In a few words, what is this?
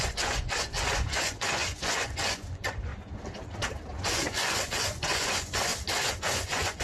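rake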